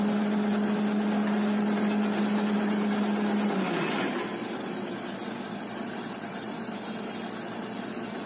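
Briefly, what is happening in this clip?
Truck-mounted borewell drilling rig running: a steady, loud engine drone over the rush of compressed air blowing cuttings up out of the bore.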